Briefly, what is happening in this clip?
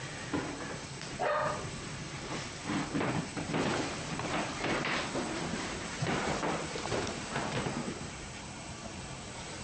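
Soft rustling and clicks of steel feeding tongs and a thawed rodent being worked in a plastic rack tub of wood-chip bedding over a steady high hiss.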